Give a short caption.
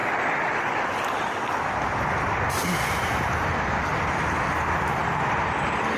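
Steady outdoor road-traffic noise from passing vehicles.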